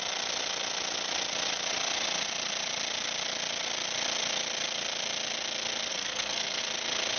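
Makita DTW300 18V brushless cordless impact wrench hammering steadily at full trigger as it tightens a bolt in a hydraulic bolt-tension tester. The rapid-fire impacts are driving the bolt toward its maximum clamping force.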